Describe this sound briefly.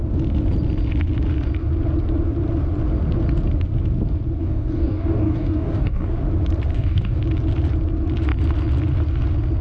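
Wind rushing over the microphone and the rumble of bicycle tyres rolling along, steady throughout, with scattered light clicks and rattles.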